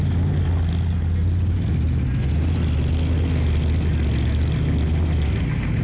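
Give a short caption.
A pickup truck's engine running steadily and loudly nearby, a low, even drone with slight changes in pitch.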